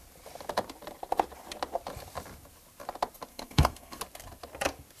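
Plastic and rubber parts of a dishwasher sump being handled as the sump outlet hose is pushed onto its port: a scatter of light clicks and scrapes, with one sharper knock nearly four seconds in.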